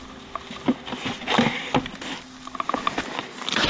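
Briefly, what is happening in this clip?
Irregular knocks, clicks and rustling of clothing inside a car's cabin as a hanging camping lantern is handled and moved about.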